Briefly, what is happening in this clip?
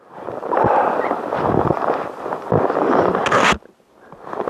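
Fingers handling an action camera: crackling and rubbing on its microphone.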